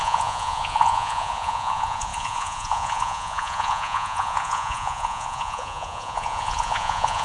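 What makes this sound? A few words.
water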